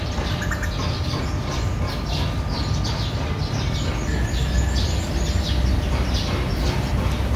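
Small birds chirping over and over in the background, many short high chirps, over a steady low rumble.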